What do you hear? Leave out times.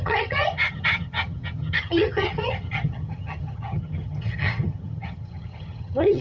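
A senior pug mix panting in quick, repeated breaths, with a woman's voice talking softly at times over it.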